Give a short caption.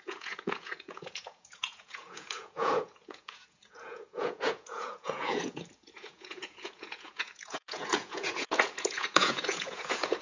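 Close-miked chewing and eating sounds from a mouthful of rice and pork belly in jjajang sauce: an irregular run of clicks and smacks, with a couple of brief pauses.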